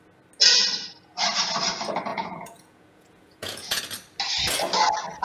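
A fork scraping and clinking against a small bowl as peeled fava beans are pushed out of it into a metal pan of spaghetti, in three bursts of clatter.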